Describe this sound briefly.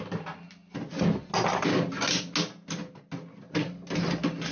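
Hand tools prying at and knocking on a microwave oven's sheet-metal casing and internal parts: repeated bursts of metal clattering and rattling, with short pauses between them.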